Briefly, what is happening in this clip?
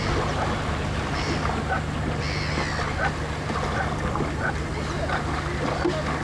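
Small waves lapping against rocks at the water's edge.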